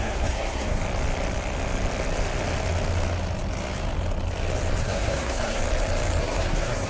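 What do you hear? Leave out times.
Bubba Blade electric fillet knife running, its motor driving the reciprocating blades as they saw along the backbone of a crappie.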